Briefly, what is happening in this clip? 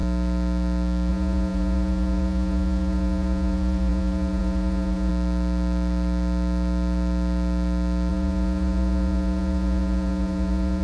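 Steady electrical mains hum in the audio feed, a low buzz with a stack of overtones.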